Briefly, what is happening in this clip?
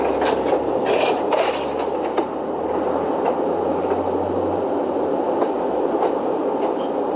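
Train running on the rails.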